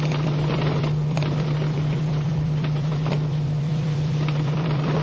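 A steady low hum, with a few faint soft rustles.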